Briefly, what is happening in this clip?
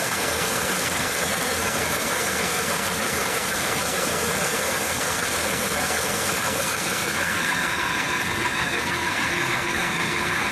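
Yongwon Super Con SP300 cone crusher running under load, with crushed stone pouring and rattling into its feed bowl over a loud, steady machine noise carrying a few steady tones.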